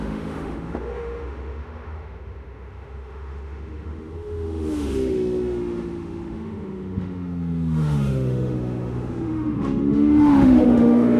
Scarborough UK - Scarborough Road Races 2017 ... lightweights ...
Cock o' the North Road Races ... Oliver's Mount ... Super lightweight practice ...